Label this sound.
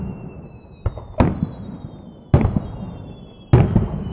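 fireworks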